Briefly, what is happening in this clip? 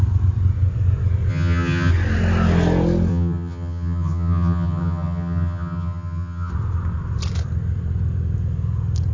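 Motorcycle riding at speed: engine running steadily with road noise.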